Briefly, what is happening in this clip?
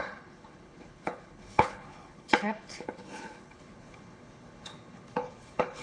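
Kitchen knife cutting a small seedless cucumber on a wooden cutting board.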